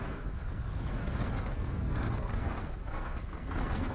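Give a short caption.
Downhill mountain bike ridden fast over rough dirt: steady wind rumble on the microphone, with frequent knocks and rattles from the bike and tyres over bumps.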